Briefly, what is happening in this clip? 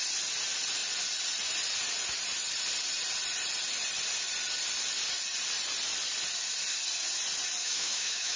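Handheld electric circular saw running steadily under load as it cuts lengthwise along a wooden window panel, a continuous high-pitched whine with a hiss of wood being cut.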